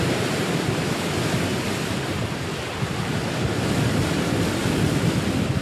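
Steady rushing noise of wind and ocean waves, with some wind buffeting the microphone.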